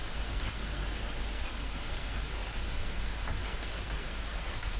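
A few scattered, sharp clicks of a computer mouse over a steady low hum and hiss.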